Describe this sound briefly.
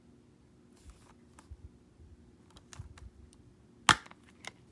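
Plastic Blu-ray case being handled, with light clicks and rustles.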